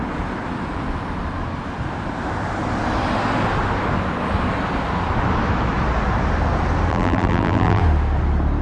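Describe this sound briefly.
Road traffic.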